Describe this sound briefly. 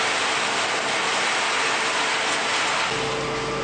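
Water hose spraying onto freshly dumped charcoal at about 500 °C, a steady hiss.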